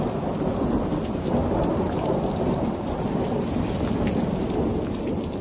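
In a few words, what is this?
thunderstorm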